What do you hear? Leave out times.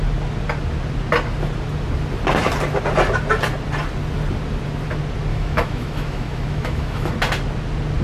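Fingernail picking and peeling at a sticker on a plastic Nerf blaster: scattered small clicks and scratches.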